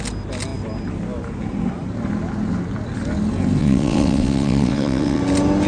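A car engine passing and accelerating, its note rising and getting louder over the last couple of seconds. A camera shutter clicks twice near the start and once near the end, over background voices.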